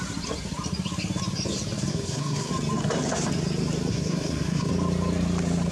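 A motor engine running, a low steady hum that grows louder about four and a half seconds in.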